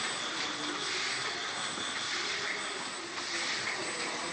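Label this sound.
die-cutting machine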